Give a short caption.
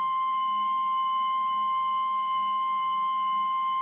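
Emergency Alert System tones: three short bursts of buzzy SAME header data.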